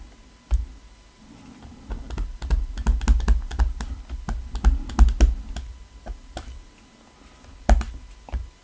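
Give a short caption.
Stylus tapping and clicking on a tablet during handwriting: quick runs of sharp clicks with dull low knocks, broken by a couple of short pauses.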